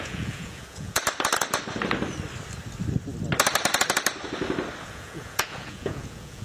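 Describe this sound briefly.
Small-arms gunfire.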